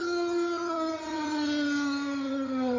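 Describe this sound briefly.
Sentry 7V8 outdoor warning siren sounding the attack signal.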